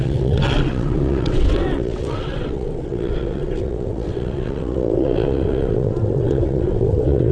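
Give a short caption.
Distant voices of players and spectators on a soccer field, faint and intermittent, over a steady low rumble of wind or crowd noise.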